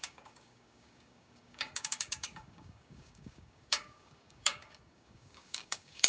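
Click-type torque wrench ratcheting in two short runs of rapid clicks as the sway bar end link bolt is run down. Then come several separate sharp clicks, the loudest near the end: the wrench breaking over at its 89 lb-ft setting, meaning the bolt is at torque.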